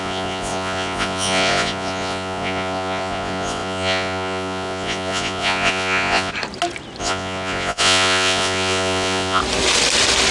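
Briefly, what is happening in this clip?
Hands working wet mud around plastic pipes.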